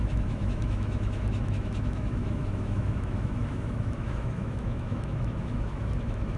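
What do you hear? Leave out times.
Car driving, heard from inside the cabin: steady engine and tyre rumble.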